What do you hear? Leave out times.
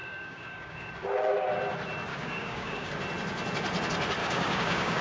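Level crossing warning bell ringing in a steady, regular pulse.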